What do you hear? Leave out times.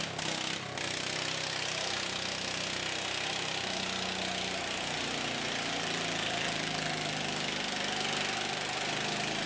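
Two Allis-Chalmers garden tractors' small engines running hard under load in a tug-of-war pull, a loud steady engine noise whose pitch wavers as they strain against each other. Their rear tyres spin on the concrete floor until they smoke.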